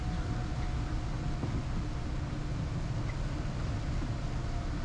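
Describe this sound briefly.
City bus driving along, heard from inside: a steady engine drone over road and tyre rumble.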